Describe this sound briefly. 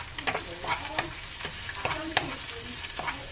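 Chopped onion and pork frying in oil in a nonstick pan, with a steady sizzle and frequent sharp clicks as a cooking spoon stirs and scrapes the pan. The bits of pork fat make the oil pop.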